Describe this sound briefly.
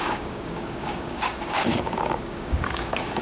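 Scratching, rubbing and light tapping as a foam cup is handled and tipped and wet garden soil is scraped out of it into a plastic cup.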